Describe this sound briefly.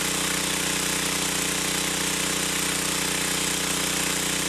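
Small engine-driven water pump running steadily at constant speed, pumping water out of the pool.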